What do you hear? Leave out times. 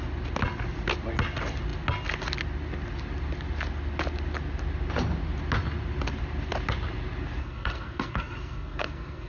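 Basketball bouncing on asphalt as it is dribbled.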